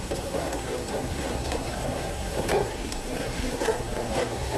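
Hand brace and auger bit boring into wood: a faint scraping of the bit cutting, with scattered light ticks and clicks from the turning brace, one louder click about two and a half seconds in.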